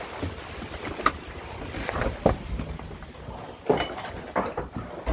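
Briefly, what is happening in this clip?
Storm wind rushing around a car, with irregular knocks and thumps.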